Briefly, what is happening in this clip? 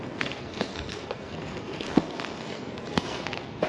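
Newspaper wrapping being torn, crumpled and pulled off by hand: a steady rustle broken by frequent sharp crackles and tears.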